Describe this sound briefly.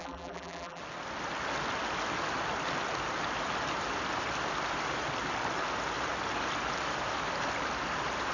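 Missouri River floodwater flowing, a steady rushing wash without any distinct tones.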